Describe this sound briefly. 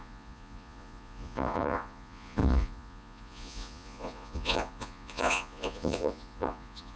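Handling noises from a plastic N scale locomotive shell and a glass bottle on a tabletop: scattered clicks and knocks.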